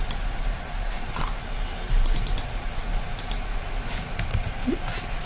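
Computer keyboard and mouse clicking in short quick runs of three or four clicks, over a steady low hum.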